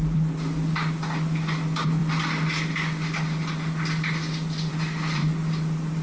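A loose run of light clicks and taps, as of small things being handled, over a steady low hum; the clicks thin out near the end.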